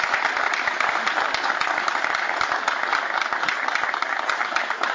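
A small group of people clapping their hands: dense, steady applause.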